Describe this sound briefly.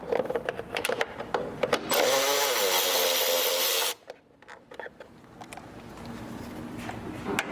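Cordless electric ratchet with a 10 mm socket spinning screws out.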